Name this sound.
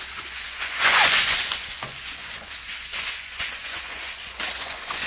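aluminium foil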